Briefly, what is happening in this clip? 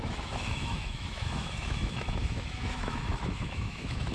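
Wind buffeting a handlebar-mounted action camera, with tyres rolling over a dirt trail and the knocks of a Specialized Kenevo e-mountain bike over bumps.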